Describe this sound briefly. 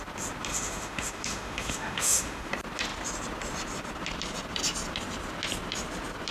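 Chalk writing on a blackboard: irregular sharp taps and short scratches as letters are written.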